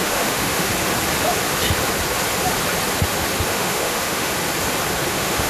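Waterfall with two streams pouring over rock ledges into a pool: a steady rush of falling water. Two brief low bumps, one about three seconds in and one near the end.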